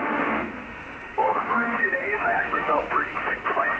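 An amateur radio downlink from the International Space Station heard through a receiver's loudspeaker. A rush of static hiss comes as the signal opens, then a man's voice, narrow and tinny over the radio, begins answering about one and a half seconds in.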